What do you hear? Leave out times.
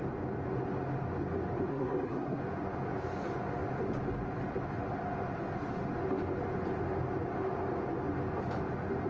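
Electric tram running along its track, heard from inside the driver's cab: a steady rumble of wheels on rails and traction drive.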